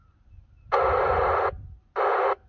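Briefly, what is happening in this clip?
Two bursts of FM static from the speaker of a Yaesu FT-2980 2-metre radio as its squelch opens on a weak, noisy signal.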